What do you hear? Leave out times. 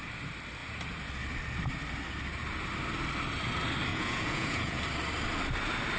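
2011 Honda VFR800 VTEC's V4 engine idling at a junction, a faint low rumble with a few sharp clicks, picked up by a helmet-mounted camera.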